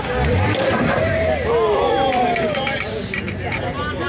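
A lifted Jeep's engine revs briefly, rising in pitch about half a second in, as it sits on top of the car it is crushing. Spectators shout over it.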